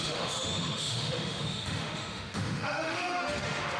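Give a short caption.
Basketball game sounds in a large gym: a ball bouncing on a hardwood court with scattered knocks, under a steady clamour of players' voices that echoes in the hall.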